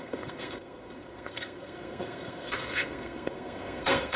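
Metal cutters working a steel cotter pin through the axle nut cap: mostly quiet, with a few sharp metallic clicks, the loudest two in quick succession near the end.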